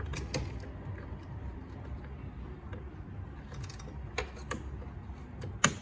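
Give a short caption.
Scattered sharp clicks and knocks of plastic interior trim pieces and electrical connectors being handled and snapped back into place in a Jaguar F-Pace, over a low steady rumble.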